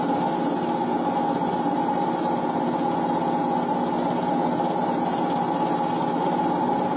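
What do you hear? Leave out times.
Film projector running: a steady mechanical whir with a fast, even rattle.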